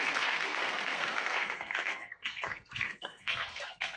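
Congregation applauding: a dense round of hand clapping that thins out over the last two seconds into scattered single claps.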